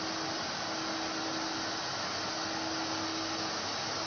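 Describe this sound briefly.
Walk-behind floor scrubber running: a steady whirring hiss from its suction motor and brush, with a low steady hum beneath.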